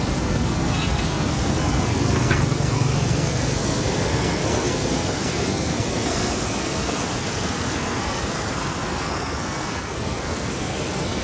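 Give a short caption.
Floodwater of the Chenab river rushing through the open gates of the Head Marala barrage, a loud, steady rushing of churning water around the bridge piers.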